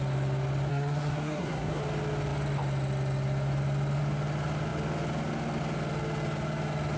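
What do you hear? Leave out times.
Truck engine running steadily at low revs, its pitch drifting slightly up and down.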